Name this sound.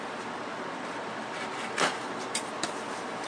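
click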